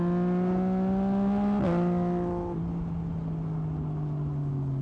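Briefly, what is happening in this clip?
Yamaha MT-09 SP's inline three-cylinder engine through an Akrapovic carbon exhaust with the dB killer removed, accelerating hard.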